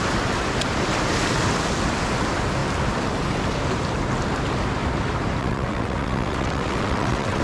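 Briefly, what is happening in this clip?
Ocean surf washing and breaking around a wader's legs.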